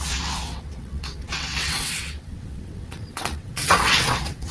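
Soft rustling of glossy photobook pages under the hands, in three brief swells.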